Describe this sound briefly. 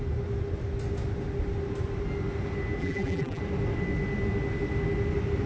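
Interior noise of a modern streetcar in motion.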